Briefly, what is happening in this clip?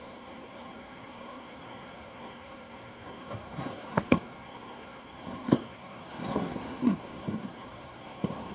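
A steady electrical hum and hiss with a thin high whine.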